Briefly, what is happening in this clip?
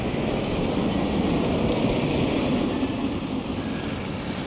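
A motor scooter passing on the street.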